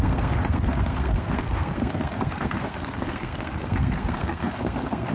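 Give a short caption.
Heavy rain falling steadily.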